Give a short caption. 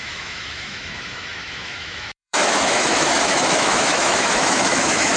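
Hail and heavy rain coming down in a storm, a steady hiss.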